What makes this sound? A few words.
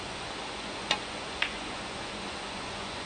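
snooker balls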